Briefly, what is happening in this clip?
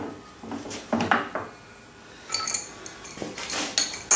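Steel parts of a Douglas metal shaper's tool head clinking and clanking irregularly as its T-handle feed screw is wound down.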